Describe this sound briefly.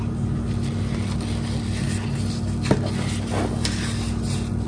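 Paper being folded by hand into small packets: faint rustling with a few soft clicks, over a steady low hum.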